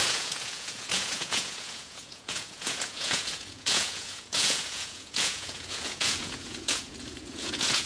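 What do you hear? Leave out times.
Footsteps and movement through dry forest undergrowth: leaf litter crunching and twigs snapping in sharp, irregular cracks.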